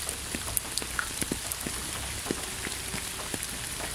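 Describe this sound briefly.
Steady rain falling, with many individual drops ticking close by over an even hiss.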